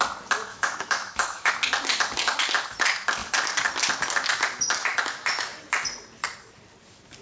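A small crowd clapping in a sports hall after a table tennis point. The clapping starts sparse, quickly thickens and dies away about six seconds in, with a few short high squeaks among it.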